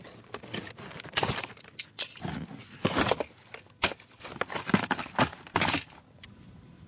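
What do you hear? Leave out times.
Handling of cardboard and plastic packaging while unboxing a toy: cardboard flaps and pieces rustling and scraping, with many sharp clicks and knocks of small plastic parts.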